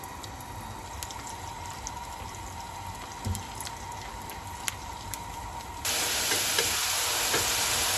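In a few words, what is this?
frying food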